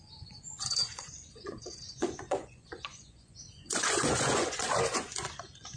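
Small clicks and rustles of a fish being taken off the hook, then about a second and a half of dense rattling and slapping about four seconds in as the fish is put into a plastic cooler box and flaps inside it.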